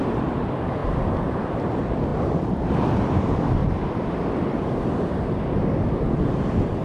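Surf washing up the beach, with wind buffeting the microphone: a steady rushing noise that swells slightly about three seconds in.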